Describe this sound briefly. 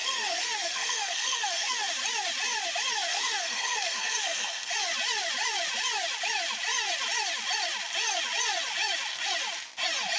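Electric drill boring into steel, running continuously with a squealing whine whose pitch wavers rapidly up and down.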